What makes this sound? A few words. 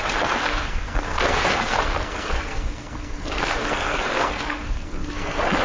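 sea waves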